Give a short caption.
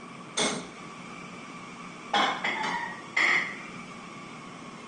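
Household kitchenware struck as percussion: sparse, irregular clinking strikes, some in quick pairs, each with a short metallic ring.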